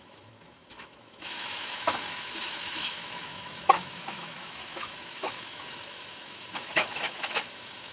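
Onion and tomato sizzling in a kadhai on a gas stove, with a few sharp scrapes and knocks of a metal spatula stirring it. The sizzling comes in abruptly about one and a half seconds in.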